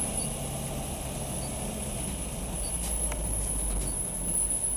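Dump truck's engine running steadily under load while it pushes snow with its front plow, a low rumble heard from inside the cab.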